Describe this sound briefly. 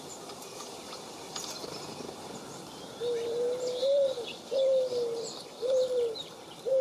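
A dove cooing in three phrases of about five low notes each.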